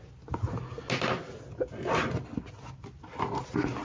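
Hands opening a cardboard watch box and lifting the watch in its tray: a scatter of short clicks, knocks and scrapes of the flap and packaging, with a sharper knock about a second in and another near the end.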